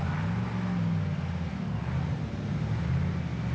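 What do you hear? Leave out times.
Rock-race buggy's engine pulling under load up a rutted dirt climb, its revs rising and falling a few times as the driver works the throttle.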